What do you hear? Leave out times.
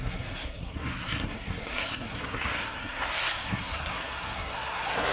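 Small waves breaking and washing up the sand at the water's edge, with wind buffeting the microphone as a low rumble.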